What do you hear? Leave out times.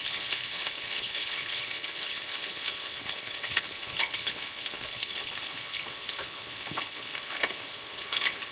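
Food sizzling in a hot pan, with scattered light clicks of a utensil.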